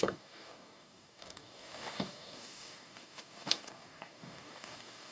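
A puppy scrambling over a sliding door's metal track and a wooden deck: a few sharp knocks and light scuffling of paws and claws, the loudest knock about three and a half seconds in.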